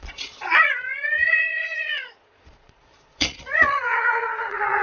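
Two long, high, wailing calls, cat-like yowls. The first rises and falls over about a second and a half; the second starts just after a sharp click and is held steady.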